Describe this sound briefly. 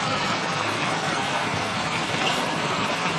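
Forest stream running steadily.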